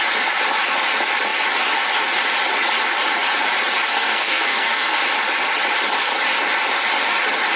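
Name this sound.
applause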